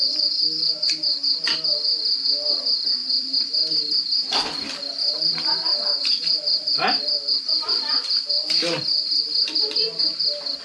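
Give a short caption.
A cricket trilling steadily in fast, even pulses at a high pitch.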